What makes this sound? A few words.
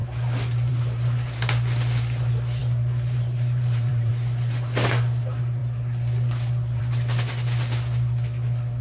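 hum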